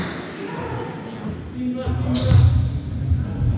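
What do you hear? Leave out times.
Volleyball play in a large, echoing gym: ball contacts and thuds, short high squeaks of sneakers on the court, and players and spectators shouting.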